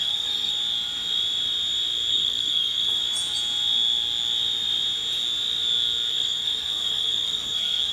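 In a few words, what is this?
crane alarm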